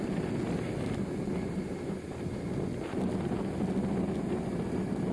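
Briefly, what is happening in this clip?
BMW R1100 RS's 1085 cc flat-twin boxer engine running while the bike is ridden, mixed with wind rush on the onboard microphone.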